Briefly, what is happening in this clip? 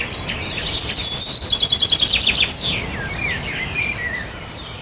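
Songbirds singing in woodland over a faint outdoor hiss.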